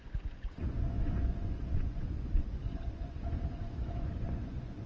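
Wind buffeting the microphone over the flowing river, a steady low rumble that grows louder about a second in.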